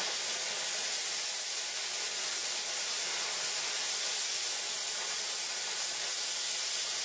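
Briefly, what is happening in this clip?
Small 40-amp plasma cutter, set to 30 amps, cutting through 5 mm steel plate.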